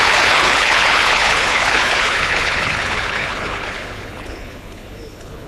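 Arena crowd applauding, loud at first and then dying away over the second half.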